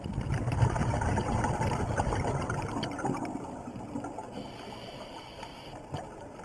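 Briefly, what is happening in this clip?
A scuba diver breathing through a regulator, heard underwater.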